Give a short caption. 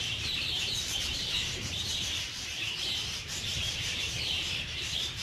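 A small group of budgerigars chattering and warbling in a dense, scratchy stream.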